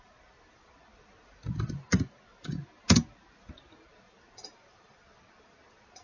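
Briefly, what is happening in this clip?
Irregular clicks of a computer mouse and keyboard at a desk.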